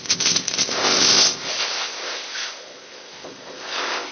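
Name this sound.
wood pellets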